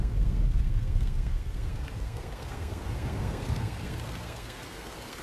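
Deep rumble of thunder fading away over the first four seconds, giving way to the steady hiss of rain.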